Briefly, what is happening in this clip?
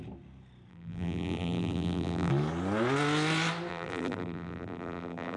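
Several modified BMW engines and exhausts in turn, revving up and down hard.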